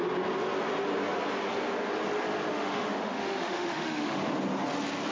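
Dirt-track race trucks' engines running hard as the field laps the oval, the engine note wavering up and down with the throttle.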